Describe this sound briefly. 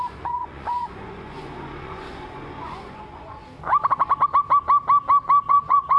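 Young zebra dove (perkutut) cooing.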